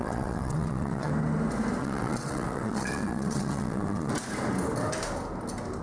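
A loud low rumble with scattered clicks and knocks as glass entrance doors are handled and walked through. The rumble drops sharply about four and a half seconds in, as the door shuts behind.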